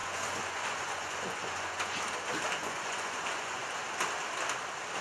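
Heavy pouring rain, a steady hiss with a few faint scattered taps.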